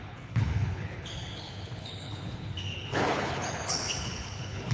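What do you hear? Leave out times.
A basketball bouncing and being dribbled on an indoor gym court in a pickup game, sharp thuds at uneven intervals.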